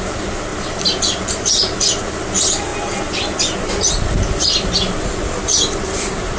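Pencil scratching on drawing paper in short, quick strokes, about two a second at an irregular pace, over a low steady hum.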